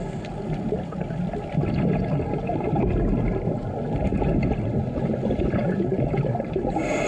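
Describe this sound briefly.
Scuba diver breathing through a regulator underwater.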